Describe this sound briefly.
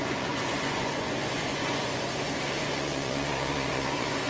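Band sawmill running with a steady, loud machine hum while a log on the carriage is pushed through the blade. The low part of the hum dips and recovers a few times through the run.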